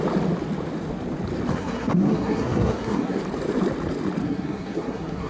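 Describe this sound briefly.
Sea swell washing and surging over rocks, a steady rush of water.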